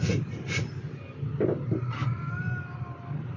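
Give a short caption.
Hammer blows nailing the board panels of a counter cabinet.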